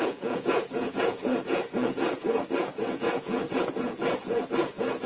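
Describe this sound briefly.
Hand panel saw cutting through a thin plywood sheet in quick, steady back-and-forth strokes, the teeth rasping through the wood.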